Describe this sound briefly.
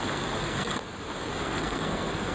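Skateboard wheels rolling on rough stone paving, with several sharp clacks of the board's tail and deck striking the ground as flatground tricks are popped and landed.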